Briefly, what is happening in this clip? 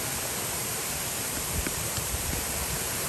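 Waterfall pouring over rocks into a pool: a steady rush of falling water, its tone shifting slightly a few times.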